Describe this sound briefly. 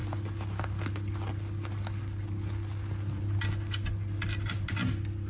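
Yorkshire terrier puppies scrabbling and shuffling about in a padded dog bed.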